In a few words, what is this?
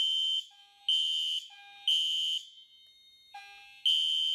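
fire alarm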